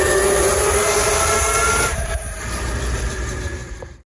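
Electric pit bike riding: a steady motor whine over low rumble, fading gradually and dying away at the end.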